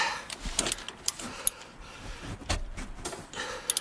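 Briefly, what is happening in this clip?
Ratchet and oil filter cap wrench clicking and clinking against metal as an engine oil filter is worked loose from underneath.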